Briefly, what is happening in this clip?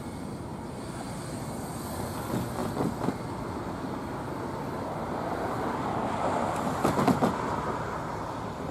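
Steady outdoor traffic noise, with five short clusters of sharp knocks or clatter spread through it.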